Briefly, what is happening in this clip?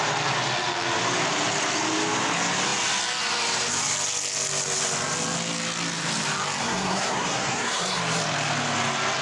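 Super late model stock cars racing on a short oval, several V8 engines running at once, their pitches gliding down and up as they lift for the turns and accelerate out.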